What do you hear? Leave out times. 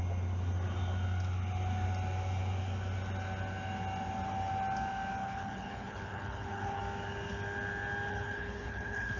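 JR East E531 series electric train running, heard from inside the car: the VVVF inverter and traction motor whine in several tones that slowly rise in pitch over the wheel and rail noise as the train gains speed.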